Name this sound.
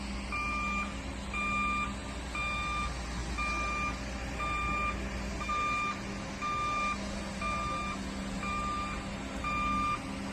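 warning beeper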